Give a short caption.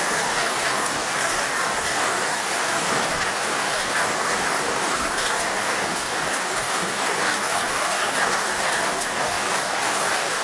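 Steady rain falling: an even, unbroken hiss with fine drop ticks heard through it.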